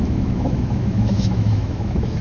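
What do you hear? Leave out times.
Steady low rumble of car engine and road noise heard from inside a moving car.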